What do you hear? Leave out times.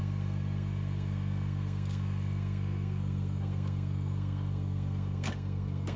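A vehicle engine idling steadily.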